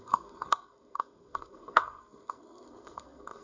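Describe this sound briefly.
A plastic spoon stirring slime in a plastic cup, with irregular clicks and taps as it knocks against the cup.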